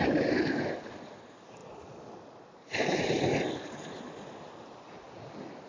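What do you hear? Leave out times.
Small waves breaking and washing up a sandy beach in several rushing surges.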